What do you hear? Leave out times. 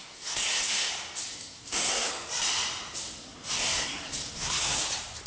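Airsoft gunfire in a large hall.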